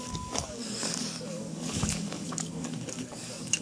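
Someone chewing a toasted tortilla chip: faint, scattered crunches and clicks.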